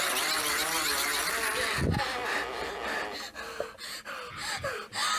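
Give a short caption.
Horror film soundtrack.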